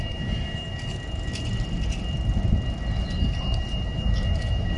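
Tram running nearby: a low rumble with a steady, high two-note whine over it.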